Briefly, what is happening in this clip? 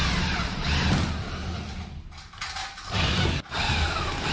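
Power drill running in three bursts, its whine rising and falling in pitch as the trigger is worked, with short pauses between.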